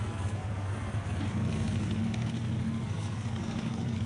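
Street traffic: a motor vehicle engine running with a steady low hum, and a steady higher tone joining in about one and a half seconds in.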